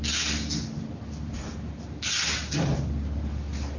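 Two short, hissing breaths through the nose, about two seconds apart, over a faint steady room hum.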